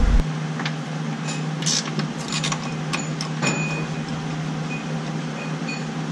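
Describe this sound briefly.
Scattered metallic clinks and clicks of hand tools and bolts being worked on a car's undercarriage.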